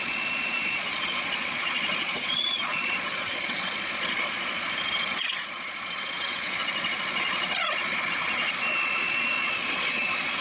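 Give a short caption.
Airflow hissing around a glider's cockpit and canopy in flight, with a thin, steady high tone that wavers slightly in pitch.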